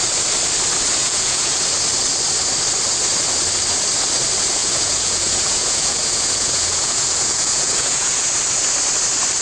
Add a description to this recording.
stream, Cicada, traffic sound, birds sound, Next to the bridge, Binaural recordings, Sony PCM D100+ Soundman OKM II